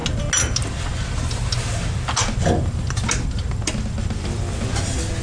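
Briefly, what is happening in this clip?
Sharp metallic clicks and knocks, about five over the span, as a power steering pump is handled and fitted against its steel mounting bracket on the engine, over a steady low hum.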